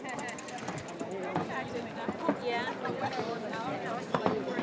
Store Torv, Aarhus, Danmark - Store Torv
7 January 2019, 15:03